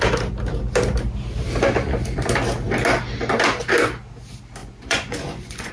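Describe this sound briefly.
Lego plastic parts of a brick-built MG34 model clicking and clacking as the gun and its drum magazine are handled, in irregular sharp clicks, some louder than others, with no steady rhythm.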